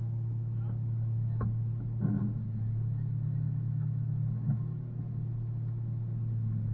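Steady low drone of the heavy-rescue rotator tow truck's diesel engine idling, heard from inside its cab. A few faint knocks come about one and a half, two, and four and a half seconds in.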